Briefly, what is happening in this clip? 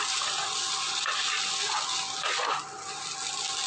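Chowmein noodles sizzling as they are stir-fried in a nonstick kadai, tossed with a wooden spatula and a fork.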